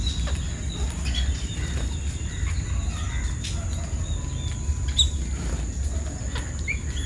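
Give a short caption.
Birds chirping and calling over a steady low background hum.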